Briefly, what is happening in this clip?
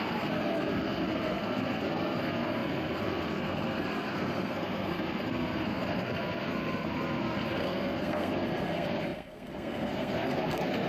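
Gas blowtorch roaring steadily as its flame is played onto lumps of charcoal to light them.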